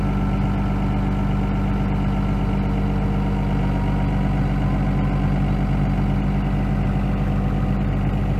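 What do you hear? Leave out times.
Diesel engine of a 1995 Dodge Ram 3500, a 5.9-litre inline-six turbo diesel, idling steadily.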